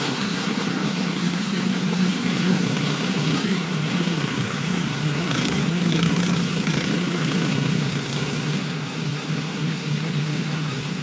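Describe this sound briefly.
Toro Power Clear 621 QZE single-stage snowblower running steadily under load, its small four-stroke engine holding speed while the auger chews into deep snow and throws it out of the chute with a steady hiss.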